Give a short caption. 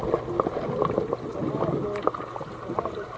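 Water sloshing and gurgling at a koi pond, under a background chatter of voices, with scattered short splashes.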